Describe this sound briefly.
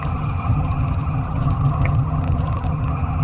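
Skateboard wheels rolling fast on asphalt together with wind rushing over the camera, a loud, steady rumble that never lets up.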